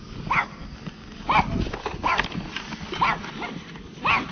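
A dog barking repeatedly, five short barks about a second apart.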